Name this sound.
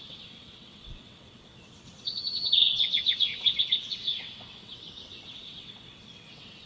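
bird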